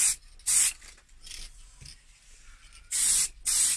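Aerosol spray-paint can hissing in short bursts as the paint is dabbed into recesses. There are two quick bursts at the start, a fainter hiss in the middle, then three bursts in quick succession near the end.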